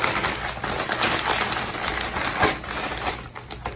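Plastic mailer bag crinkling and rustling as hands handle and open it, a dense run of crackles that eases off after about three seconds.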